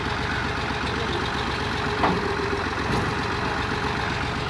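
New Holland Fiat 480 tractor's diesel engine running steadily, with one brief knock about two seconds in.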